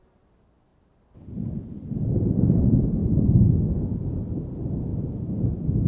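Insects chirping in a quick, regular rhythm over a constant high trill. About a second in, a deep rushing rumble swells up underneath and stays.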